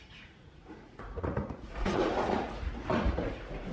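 Sock-footed steps brushing and sliding across a hard wood-look floor, starting about a second in, with rumble from a handheld camera being carried.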